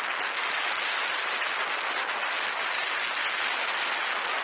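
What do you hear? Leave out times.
Steady rushing noise of riding a Onewheel Pint along a concrete sidewalk: the board's tyre rolling on the pavement together with wind on the camera's microphone.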